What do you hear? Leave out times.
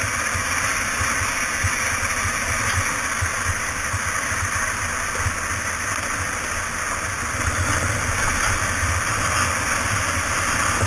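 Motorcycle riding along a gravel road: engine and tyre noise with a steady low rumble, and a few sharp clicks.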